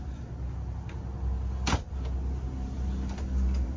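Steady low drone of the motor yacht's machinery heard inside a cabin, with a single sharp knock about halfway through.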